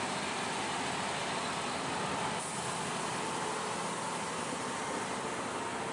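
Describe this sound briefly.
MAN TGS 40.440 heavy truck hauling a lowbed trailer loaded with a crawler crane, moving slowly past close by. Its diesel engine runs steadily under the heavy load, making an even, broad noise.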